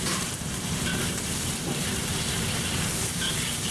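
Sliced chicken sizzling in a hot carbon-steel wok over a gas flame as it is stir-fried, cooked through to well done, with a metal spatula clinking and scraping against the wok a few times.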